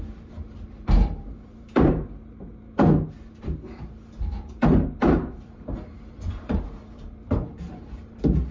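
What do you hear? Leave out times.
Hammer blows on wooden ceiling boards as they are fitted overhead: scattered single knocks.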